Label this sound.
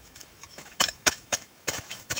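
hoe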